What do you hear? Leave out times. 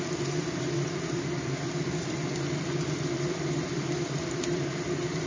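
Steady low machine hum made of several steady low tones, with an even hiss over it, unchanging throughout.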